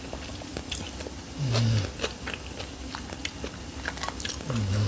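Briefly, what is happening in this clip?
Close-miked chewing of a soft rice-paper shrimp summer roll with lettuce and cucumber: wet mouth clicks and smacks with a light crunch. A few short, low closed-mouth hums come in between.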